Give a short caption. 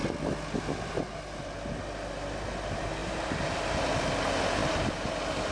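Bobcat A300 skid-steer loader's diesel engine running steadily as the machine shoves a heavy log onto a pile.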